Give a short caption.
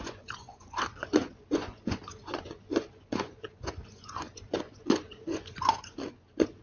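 Close-miked crunchy biting and chewing of a crisp, crumb-coated dessert: a fast, irregular run of sharp crunches with brief pauses, over a faint steady hum.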